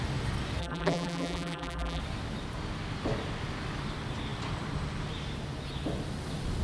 Birds singing, Wind, In the village square
Zoom H2n MS+XY